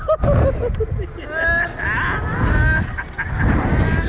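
A man crying out in long, wavering yells while being flung on a catapult thrill ride, with wind rushing over the microphone.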